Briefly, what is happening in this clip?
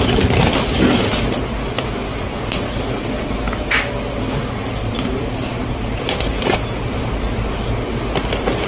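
Graham crackers being laid by hand into a plastic tub: scattered sharp clicks and taps of crackers on the plastic.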